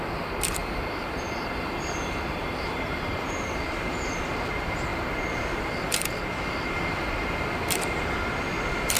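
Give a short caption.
Electric freight train approaching.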